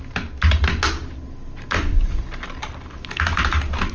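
Typing on a computer keyboard: irregular key clicks, pausing briefly in the middle, then a quicker run of strokes near the end.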